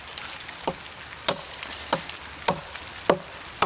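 A CRKT Ma-Chete machete with a 1075 steel blade chopping into a log: a steady run of about seven sharp wooden chops, a bit under two a second, some lighter than others.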